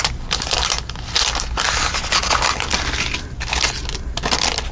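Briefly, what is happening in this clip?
Crinkling and rustling of a clear cellophane sleeve as it is opened, and of the paper die cuts inside being handled. Irregular small crackles throughout.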